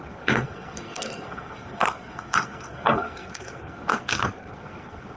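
Pennies clicking against one another as they are slid off a coin roll one at a time: about nine sharp, short clicks at an uneven pace.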